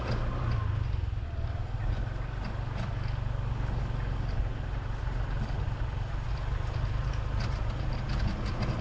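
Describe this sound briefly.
Honda ADV150 scooter's single-cylinder engine running steadily while riding a rough dirt track, with frequent short clicks and knocks over the engine hum.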